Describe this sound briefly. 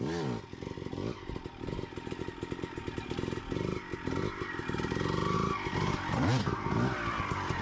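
Two-stroke single-cylinder engine of a 2001 Honda CR250 dirt bike revving up and down as it is ridden, its pitch repeatedly climbing and falling.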